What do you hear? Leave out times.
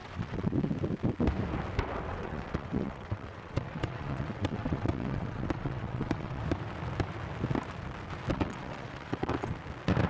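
Daytime aerial fireworks.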